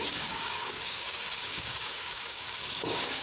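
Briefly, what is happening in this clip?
Sliced onions sizzling in hot oil in a metal pot, stirred with a metal spoon that scrapes across the pot a few times as they start to brown.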